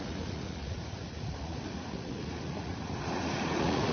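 Heavy ocean surf breaking and washing up the sand, a steady rushing that swells louder about three seconds in as a wave comes in.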